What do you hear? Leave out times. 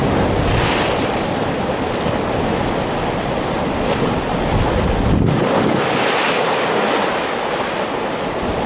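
Sea surf washing and breaking on rocks, with wind gusting across the microphone in several low buffeting blasts.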